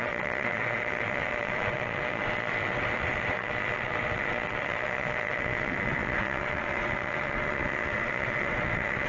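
Fishing boat's inboard engine running steadily under way, an even drone with a constant high whine.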